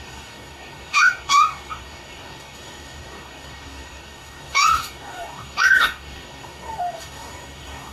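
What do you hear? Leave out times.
Puppy yipping and whining: several pairs of sharp, high-pitched yips, with softer falling whines between them.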